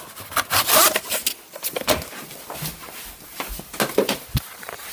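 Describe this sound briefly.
VHS tapes and their cases being handled: irregular clicks, light knocks and rustling as they are picked up and turned over.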